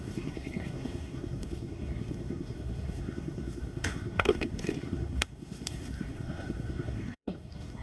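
Steady low drone of a small engine running, with a fast, even pulse. A few sharp clicks come about halfway through.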